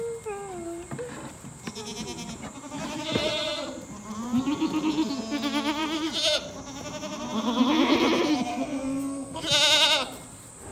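Several goats bleating one after another, some calls overlapping, in wavering, quavering cries; the loudest bleat comes near the end.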